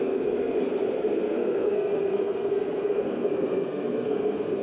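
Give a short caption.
London Underground 1995 Stock tube train approaching and pulling into the platform: a rumble that grows steadily louder, with an electric motor whine falling in pitch as it slows.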